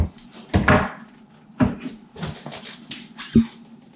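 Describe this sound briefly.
A kitchen cabinet door being handled and opened: a run of knocks and clunks.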